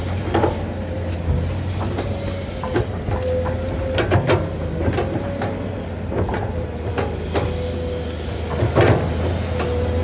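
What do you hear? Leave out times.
Komatsu PC210 hydraulic excavator at work: its diesel engine runs steadily under a steady whine, with scattered knocks and clanks from the bucket and boom as it digs.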